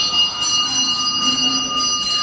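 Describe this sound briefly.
Temple bells ringing rapidly and without a break, a dense steady ring of several overlapping metallic tones, as during an aarti.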